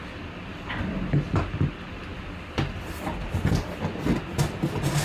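Cardboard box being picked up and handled by hand: a string of irregular knocks and rubbing sounds that starts about a second in, the loudest about two-thirds of the way through.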